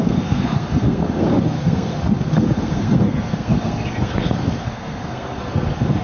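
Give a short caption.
Gusty wind buffeting the microphone outdoors.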